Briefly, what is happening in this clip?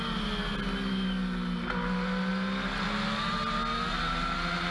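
Legends race car's Yamaha four-cylinder motorcycle engine at racing speed, heard from inside the cockpit.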